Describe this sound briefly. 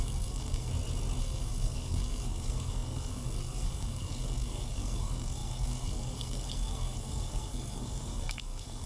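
Small circulation pump and ultrasonic cleaner running together: a steady motor hum with water circulating through plastic tubing, plus a few faint ticks.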